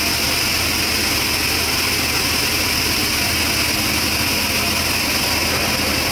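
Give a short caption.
Sawmill bandsaw ripping lengthwise through a thick trembesi (rain tree) timber: a loud, steady mix of the saw's motor and the blade cutting.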